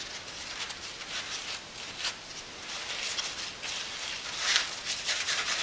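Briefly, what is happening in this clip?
Kitchen roll rubbing and scrubbing on a CPU's metal heat spreader, wiping off old, thickly applied thermal paste loosened with white spirit.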